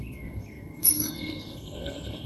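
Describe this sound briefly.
Birds chirping in the background, with a few short sharp knocks and clatters of wood and hand tools being handled.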